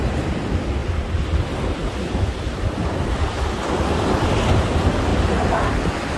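Steady rushing of surf and wind at the shore, with wind buffeting the microphone as a fluttering low rumble.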